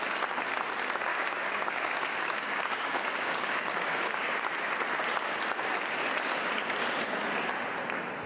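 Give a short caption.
Audience applauding.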